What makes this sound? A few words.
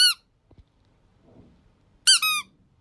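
squeak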